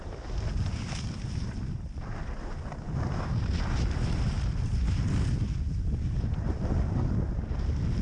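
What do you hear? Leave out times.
Wind rushing over the microphone of a camera skiing downhill, a loud low buffeting.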